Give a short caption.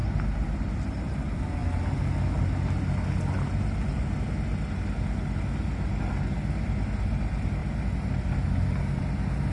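Diesel engine of a Caterpillar 302.7D mini excavator running steadily.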